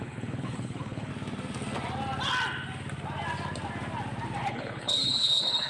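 A vehicle engine running steadily, with voices shouting across the field. A referee's whistle is blown for about a second near the end, as the engine fades.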